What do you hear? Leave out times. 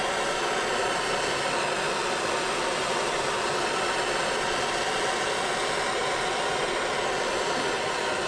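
Handheld gas torch burning, a steady hiss of the flame as it heats heat-shrink tubing over spliced wires.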